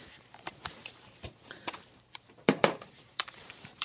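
Irregular metallic clicks and clinks of a socket ratchet and hand tools handled against the engine, with a few louder knocks near the end.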